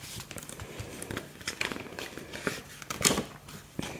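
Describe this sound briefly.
Paper pages of a softcover picture book being opened and turned by hand: faint, intermittent rustling and crinkling of the paper.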